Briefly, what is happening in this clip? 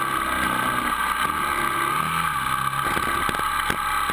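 Dirt bike engine running under way on a gravel road, its pitch rising and falling with the throttle, with frequent knocks from the bike bouncing over the gravel.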